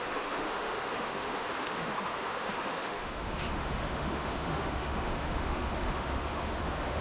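Small rocky creek running: a steady rush of flowing water that fades in at the start. A low wind rumble on the microphone joins about three seconds in.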